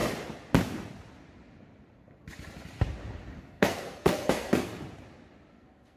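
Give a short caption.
Aerial firework shells bursting close overhead.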